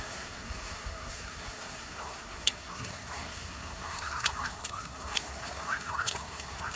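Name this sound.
jump rope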